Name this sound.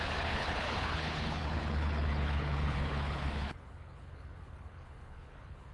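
freight train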